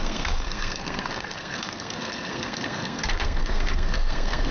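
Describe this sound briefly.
Dumplings frying in oil in a nonstick pan: a steady crackling sizzle, with now and then a tap of chopsticks as they are turned.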